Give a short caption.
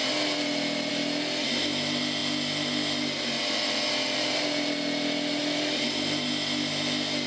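Electric bench motor spinning an abrasive disc while a steel knife blade is held against it, with a grinding hiss; its hum shifts in pitch in steps as the pressure on the blade changes.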